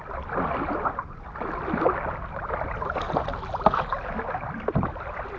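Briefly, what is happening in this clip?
Paddles dipping and splashing in river water in irregular strokes, with water sloshing and a low rumble under it.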